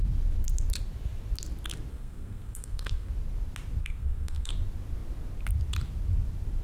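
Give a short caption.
Close-miked ASMR mouth sounds: wet lip and tongue clicks and smacks, scattered unevenly, made right at the microphone.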